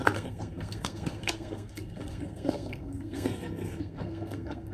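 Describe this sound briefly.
Close-up eating sounds of people eating rice and mutton by hand.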